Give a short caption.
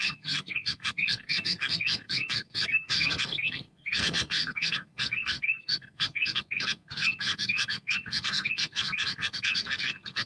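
Bird-lure recording of bulbul calls.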